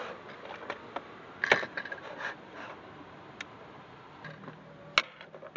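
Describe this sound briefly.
Objects being handled in the dark: a scatter of short clicks and knocks with light rubbing and scraping.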